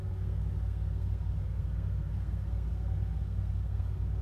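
Steady low hum or rumble of background noise, unchanging throughout, with no distinct events.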